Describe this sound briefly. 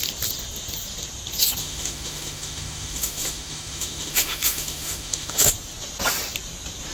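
Glossy slime being mixed, giving sticky, crackly clicks and pops in irregular bursts.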